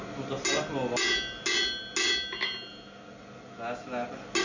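Hand hammer striking a red-hot stainless steel bar on an anvil, each blow ringing. Five blows come about two a second, then a pause, then one more blow near the end.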